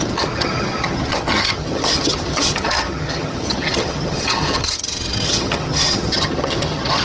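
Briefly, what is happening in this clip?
Clear acrylic case plates and small screws being handled and fitted together: irregular light clicks, taps and scrapes of hard plastic and metal.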